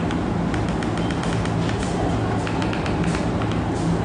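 TV remote buttons clicking at an irregular pace, a few presses a second, over a steady low hum.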